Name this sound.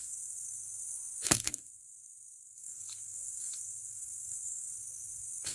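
swung stick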